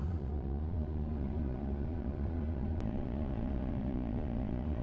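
Combine harvester's engine and machinery running steadily, heard from inside the cab, with one sharp click about three seconds in.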